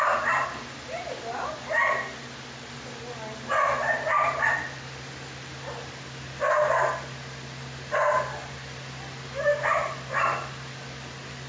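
Short animal calls, coming singly or in quick runs of two or three every second or two, over a steady low hum from the underwater treadmill's motor.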